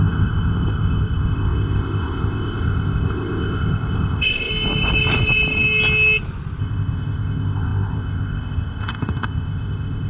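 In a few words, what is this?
motor scooter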